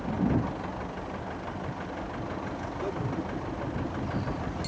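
Farm tractor engine running steadily while it pulls a PTO-driven bed-forming machine across tilled soil, a continuous mechanical noise with a fast, even ticking.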